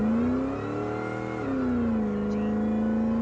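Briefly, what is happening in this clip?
Supercharged 5.4-litre V8 of a 2001 Ford SVT Lightning pickup at full-throttle acceleration, heard from inside the cab.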